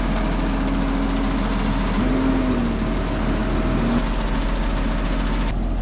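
Self-propelled crop sprayer's diesel engine running steadily as it is driven off a low-loader trailer, the revs rising briefly and falling back about two seconds in.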